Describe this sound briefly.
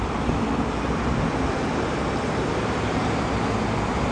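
Emergency vehicle siren: a long falling wail.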